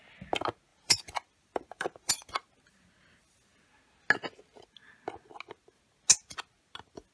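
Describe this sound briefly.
An irregular run of sharp clicks and clinks from a Marxman aerosol hole-marking tool, its hard plastic tip and can pressed through a fitting's screw holes against the wall to spray marker dots.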